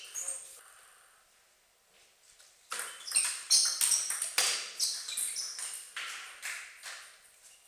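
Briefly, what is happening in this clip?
Table tennis rallies: the ball clicks rapidly back and forth off the bats and the table, with short high pings. Three rallies.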